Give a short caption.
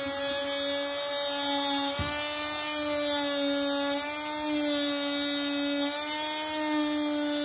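Oscillating multi-tool running with a DeWalt DWA4214 multi-material blade.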